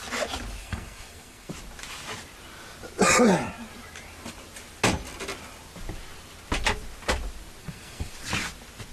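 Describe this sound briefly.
Handling noises as clothes and stored items are picked up and moved about: rustling and scattered knocks, clicks and thumps at uneven intervals.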